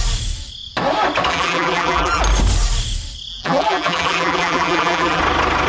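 Tractor engine sound running and revving, with a short whistle that rises and falls about two seconds in. It drops out abruptly twice, just before one second and at about three and a half seconds in, then picks up again.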